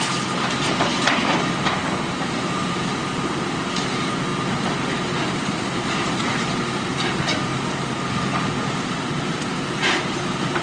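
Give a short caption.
Demolition excavator running steadily, with a thin steady whine, while its hydraulic crusher jaws break into a concrete building. Irregular cracks and clatters of breaking concrete and falling rubble sound over the engine.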